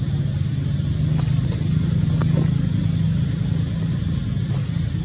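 A steady low engine-like drone, with a thin, steady high-pitched whine above it and a few faint ticks.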